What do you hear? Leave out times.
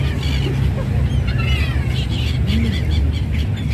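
Many gulls calling at once, overlapping cries that come and go throughout, with a steady low rumble underneath.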